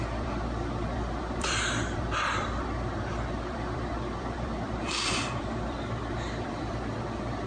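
Three short, sharp breaths through the nose, the first two close together about two seconds in and the third about five seconds in, over a low steady room hum.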